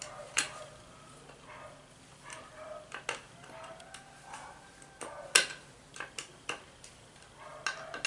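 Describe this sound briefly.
Metal pliers clicking and scraping against a metal bicycle valve fitted into a wooden stick, crimping it in place. The sharp metallic clicks are irregular.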